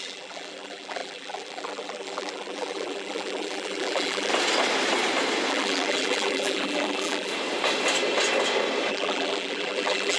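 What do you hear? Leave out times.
Engineering freight train of Chiki flatcars loaded with long rails, hauled by an EF65 electric locomotive, rolling past. The wheels click over the rail joints, with a few brief high wheel squeals.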